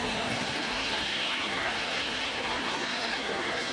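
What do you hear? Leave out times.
Deutsche Bahn Intercity train with a Class 101 electric locomotive pushing at the rear, passing at speed.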